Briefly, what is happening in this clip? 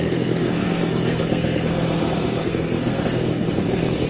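Echo two-stroke gas hedge trimmer engine running steadily.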